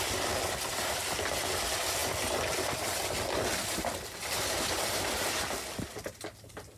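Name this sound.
camera handling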